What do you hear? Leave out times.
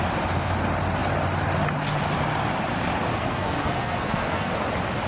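Water from a fountain's waterfalls pouring over brick walls into a pool: a steady splashing rush.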